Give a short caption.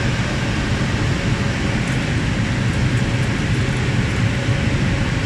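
Steady equipment-room ventilation noise: the even rush of air-conditioning and cooling fans over a low hum.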